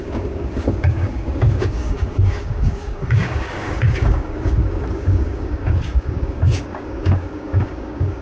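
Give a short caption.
Irregular light knocks, bumps and clicks from hand work inside a van, over a steady low hum.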